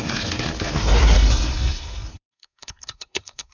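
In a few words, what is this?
keyboard typing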